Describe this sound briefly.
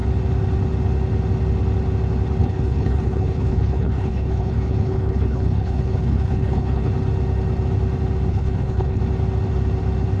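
The 2014 MCI D4500CT coach's Cummins ISX 11.9 L six-cylinder diesel engine running steadily, a deep rumble with one constant hum and no change in pitch.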